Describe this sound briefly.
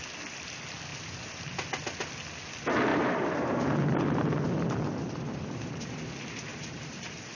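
Steady rain falling.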